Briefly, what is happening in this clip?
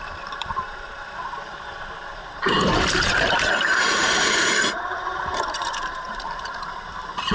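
Scuba diver breathing through a regulator underwater.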